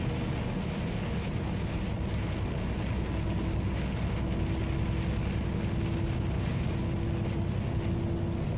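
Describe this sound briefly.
Vehicle running at road speed, heard from inside the cabin: a steady low engine and road hum with a constant hiss of tyres on the wet road and rain on the windshield.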